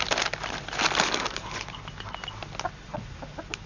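Plastic sheeting crinkling loudly under a dog as it tramples and settles onto it, for about the first two seconds. After that come a few short clucks from a rooster and light rustles.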